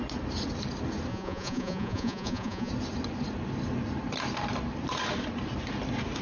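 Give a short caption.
Hard plastic toy fruit pieces handled: a few light clicks and taps.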